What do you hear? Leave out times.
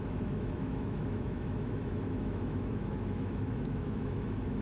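Steady cabin noise of an Airbus A220 in level cruise flight, a deep even drone from its Pratt & Whitney PW1500G geared turbofan engines and the airflow over the fuselage.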